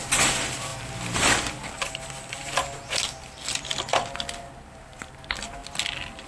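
Light handling noise of a clamp meter's test leads and probes: scattered soft clicks and rustles, about eight in all, the sharpest a little under four seconds in.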